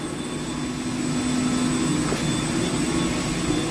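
Steady drone of chiller-plant machinery with a low hum tone running through it, growing slightly louder about a second in.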